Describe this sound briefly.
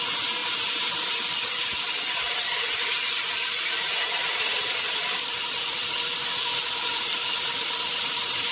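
Belt grinder running with a steady whine as its abrasive belt grinds the bevel of a steel knife blade held freehand against the platen, a continuous hissing rasp that shifts a little between passes.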